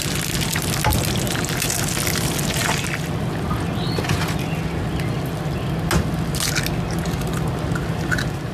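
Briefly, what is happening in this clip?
Eggs being cracked one after another onto a hot griddle.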